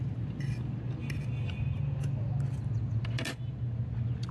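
Small clicks and clinks of eating from a plate, with one sharp clink about three and a half seconds in, over a steady low hum.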